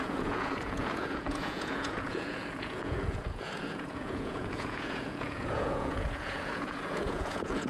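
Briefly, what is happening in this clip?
Mountain bike rolling fast over dirt singletrack: knobby tyres on packed dirt and leaves with a steady hum, and the bike rattling with short knocks over bumps. Wind rushes over the microphone throughout.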